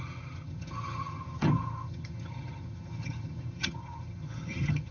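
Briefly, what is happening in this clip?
Parts of a disassembled gear-reduction starter motor knocking as they are handled on a workbench.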